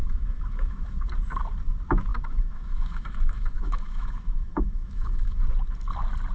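A wet gill net being hauled hand over hand into a small outrigger boat: water splashing and dripping off the mesh, with three sharp knocks against the boat about two seconds apart.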